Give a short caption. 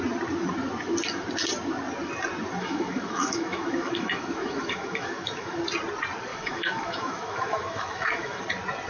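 Pizza being chewed close to the microphone: faint mouth noise with irregular small clicks and smacks.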